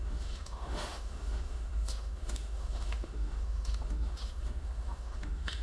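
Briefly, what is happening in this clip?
Close-miked mouth sounds of biting into and chewing a soft pink ice-cream dessert.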